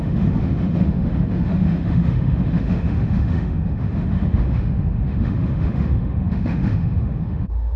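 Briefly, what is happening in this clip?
Freight train of covered hopper cars rolling past, its wheels rumbling and clattering over the rails. The noise fades steadily as the tail end pulls away.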